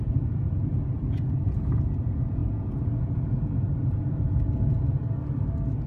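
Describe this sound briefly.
2015 Mercedes-Benz C300 4MATIC being driven, heard from inside the cabin: a steady low rumble of road noise and its 2.0-litre turbocharged four-cylinder engine. A few short clicks are scattered through it.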